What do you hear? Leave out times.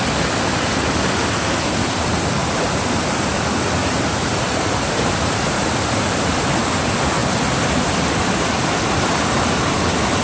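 A small creek swollen by heavy rain, running fast over rapids. The water makes a steady, unbroken rush with no change in level.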